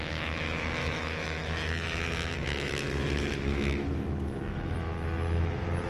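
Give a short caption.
Trials motorcycle engine running and being revved up and down as the rider works the bike through the section.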